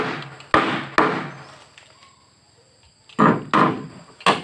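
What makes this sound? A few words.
hammer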